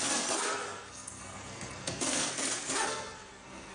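Pneumatic impact wrench fired in short bursts, two quick groups of about three, as it loosens the wheel nuts on a car raised on a lift.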